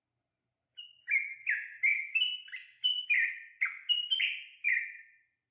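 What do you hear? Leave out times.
Female yellow-vented bulbul (trucukan) singing three bouts of rapid, chirping notes with silent pauses between them.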